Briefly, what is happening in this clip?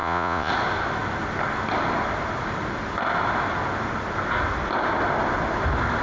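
Padel rally: a padel ball hit back and forth with rackets and bouncing off the court and glass walls, about eight sharp pops at irregular intervals, each with a short echo of the hall.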